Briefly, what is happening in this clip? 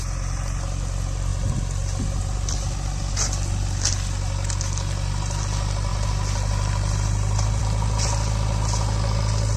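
JCB 3DX backhoe loader's diesel engine running steadily as the machine drives closer, growing slowly louder, with a few light clicks and clanks.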